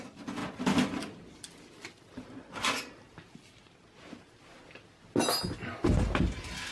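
Light metallic clicks and clinks of a steel computer case's expansion-slot latch and bracket being handled and worked loose, a few separate clicks, then a louder scuffle with a low thump near the end.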